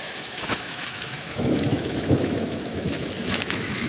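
Heavy rain pouring down on pavement, with a deeper low rumble coming in about one and a half seconds in and carrying on.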